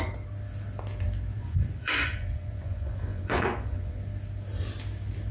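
A few sharp clinks and knocks of metal parts handled on a tiled floor, the loudest about two seconds in with a brief ring, over a low steady hum.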